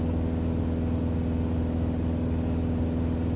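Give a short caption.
Van's RV-7A's piston engine and propeller running steadily in flight, a loud, even drone heard inside the cockpit.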